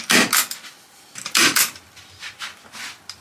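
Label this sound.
staple gun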